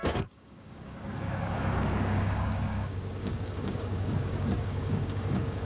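A fast run of clanging hits stops suddenly under half a second in. Then a vehicle driving on a wet road in the rain fades in and runs steadily, with a low engine hum and the hiss of tyres and rain.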